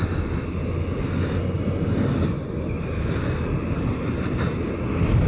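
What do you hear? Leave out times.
BMW K1200RS motorcycle on the move: its inline-four engine drones steadily under a constant rush of wind noise.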